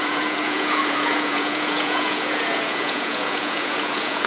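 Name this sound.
ambient noise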